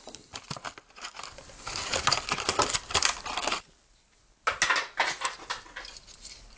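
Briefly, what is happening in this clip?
Clear plastic blister pack of a 1/64 diecast being cut and pulled open.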